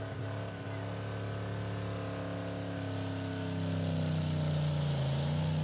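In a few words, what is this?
truck engine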